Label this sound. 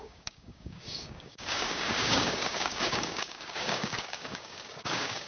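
footsteps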